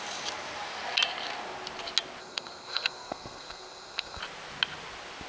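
A run of irregular light clicks and taps, two sharper ones in the first half, over a faint background hush.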